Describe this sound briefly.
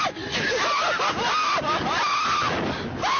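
Two young men screaming in long, high-pitched, repeated cries as a slingshot ride flings them, over a steady rushing wind noise on the microphone.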